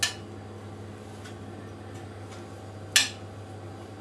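A metal spoon clinks against a stainless steel pan twice as vegetable filling is scooped out, softly just after the start and louder about three seconds in, over a steady low hum.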